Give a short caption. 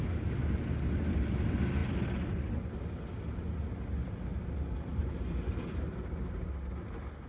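Automatic car wash heard from inside the car's cabin: water and washing equipment working over the body make a steady rushing noise.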